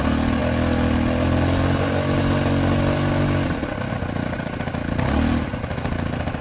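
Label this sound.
model aircraft engine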